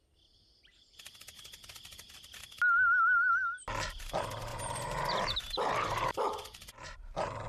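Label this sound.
dog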